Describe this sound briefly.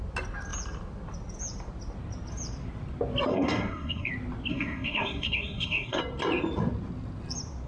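Songbirds chirping and calling over and over, short sweeping notes repeated in quick runs.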